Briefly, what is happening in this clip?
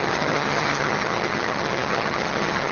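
Shallow river rushing over rocks and riffles: a steady wash of water noise, with a few faint clicks here and there.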